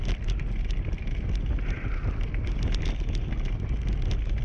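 A dog-drawn dryland rig rolling fast over a rough dirt track: a steady low rumble from the wheels, many sharp clicks and rattles from the frame, and wind buffeting the microphone.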